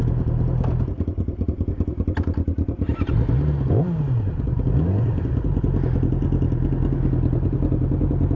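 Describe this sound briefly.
2020 Yamaha YZF-R6's inline-four engine idling.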